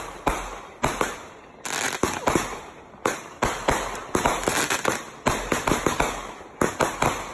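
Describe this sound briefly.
Aerial fireworks bursting in quick volleys.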